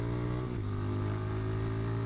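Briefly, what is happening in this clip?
Single-cylinder four-stroke motorcycle with a CJDW racing exhaust pulling on the road, its pitch climbing slowly.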